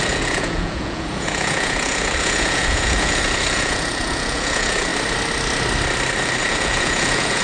Altstadt-Nord, Köln, Deutschland - Bauarbeiten an der Kölner Oper / Construction work at the Cologne Opera
Zwei Arbeiter stemmen mit Elektromeißeln Klinker von der Fassade, Autos fahren vorbei. / Two workers lift with electric chisels clinker from the facade, cars pass.
Köln, Germany, 22 May 2015